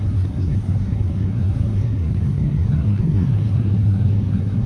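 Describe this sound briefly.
Steady low rumble inside an airliner cabin during the descent to land: engine and airflow noise heard from a window seat, even throughout with no marked change.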